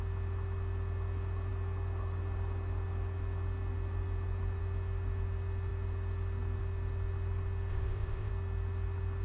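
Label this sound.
hum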